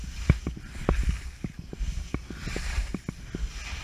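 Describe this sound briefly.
Skis scraping and hissing through soft, chopped-up spring snow in repeated turns, heard from a camera worn by the skier, with frequent sharp knocks and a low wind rumble on the microphone.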